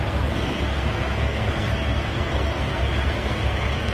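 Steady low rumble and hiss of outdoor background noise, with no train passing and no distinct event.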